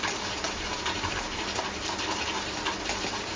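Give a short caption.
Steady low hiss of room tone with faint breathing and small scattered clicks, such as a person's hand and mouth noises while signing silently.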